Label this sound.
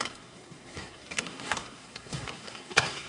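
puppet hooves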